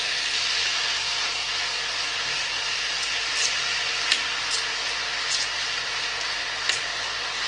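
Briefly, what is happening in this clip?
Sugar-and-water syrup heating to the boil in a stainless saucepan on an induction hob at full power, stirred with a wooden spoon: a steady hiss.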